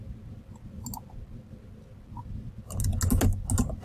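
Typing on a computer keyboard: a few scattered keystrokes, then a quick run of several keystrokes about three seconds in.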